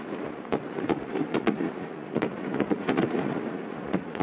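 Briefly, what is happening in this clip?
Large aerial firework shells launching and bursting in rapid succession.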